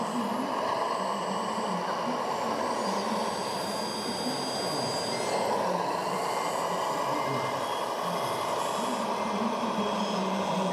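Engine sound of a radio-controlled construction machine model running over steady hall noise, with a faint beep repeating about every two-thirds of a second from about halfway through, like a reversing beeper.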